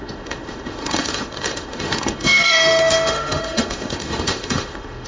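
Foil chip bag crinkling and crackling as a cat paws and noses into it. About two and a half seconds in, a bell-like ding from a 'subscribe' overlay effect rings for about a second and is the loudest sound.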